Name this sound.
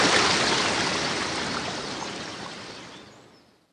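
stream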